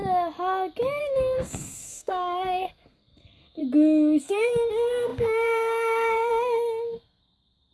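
A child singing in a high voice without clear words: short sliding phrases, then one long held note that stops about seven seconds in.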